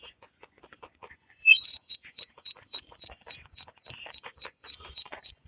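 DJI Mini SE drone-control warning alarm: high-pitched short beeps, about three a second, starting about one and a half seconds in with a brief rising chirp. It signals a weak or lost signal to the drone, ahead of automatic Return-to-Home.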